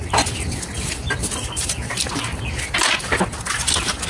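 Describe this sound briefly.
Metal parts clinking and knocking at irregular moments as a steel blade adapter is fitted and worked around a lawn mower engine's crankshaft.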